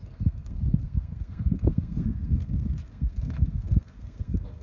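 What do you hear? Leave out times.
Hoofbeats of a saddled mustang walking over soft, sandy corral dirt, a steady run of dull low thuds.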